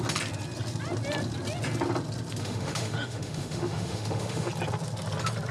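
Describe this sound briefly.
Steady low rumble of a horse-drawn railway car rolling along its rails, with faint voices in the background.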